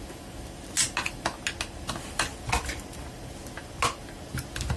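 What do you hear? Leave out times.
Light, irregular clicks and taps of a hand tool and small parts against the chainsaw's carburetor and plastic housing as the carburetor is fitted.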